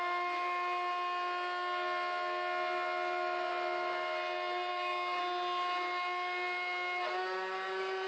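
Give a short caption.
CNC router spindle running at high speed while a 6 mm end mill mills aluminium plate: a loud, steady whine with many overtones over a light cutting hiss.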